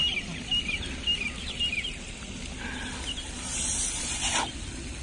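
Small birds chirping in short repeated calls, then a long hissing draw of breath, about a second, as a man pulls hard on a ganja chillum held in cupped hands.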